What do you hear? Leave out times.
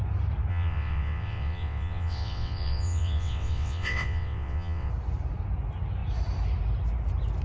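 Outdoor ambience.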